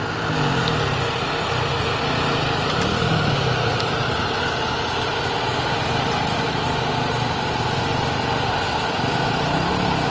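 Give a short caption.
Railway ballast tamping machine's engine running.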